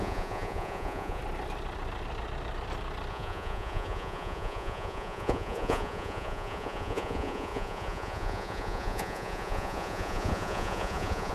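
Diesel engine of a Thaco FD450 dump truck idling steadily after being started, which the seller says is blowing by and needs new piston rings. A few sharp clicks and knocks from the cab being handled sound over the idle.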